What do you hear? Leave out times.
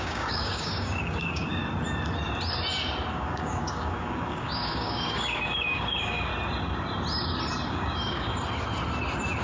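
Wild birds calling outdoors.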